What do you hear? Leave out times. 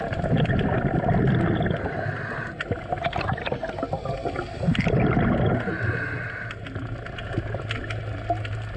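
Underwater sound of a scuba diver breathing through a regulator.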